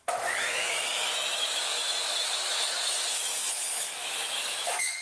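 Compound miter saw starting up with a rising whine and cutting a 45-degree angle through a wooden corner brace, then stopping sharply about five seconds in.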